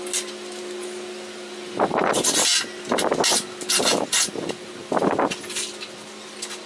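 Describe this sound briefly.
Cordless drill/driver driving screws into a wooden post in two short runs with a whining motor.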